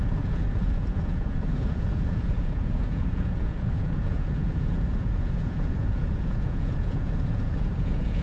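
Steady road and engine noise heard from inside a van cruising at highway speed: a loud, even, low rumble.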